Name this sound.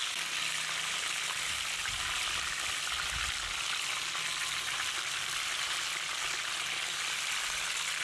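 frying food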